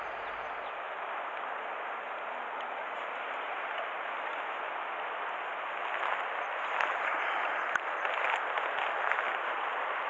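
Steady rushing hiss of river water running over a gravel bed, growing a little louder about halfway through, with a few faint clicks near the end.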